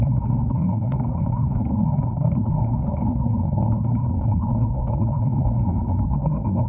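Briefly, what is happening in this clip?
Dodge Challenger R/T's 5.7-litre Hemi V8, fitted with a Comp Cams 274 camshaft, idling steadily and loudly through its exhaust while still cold just after a cold start.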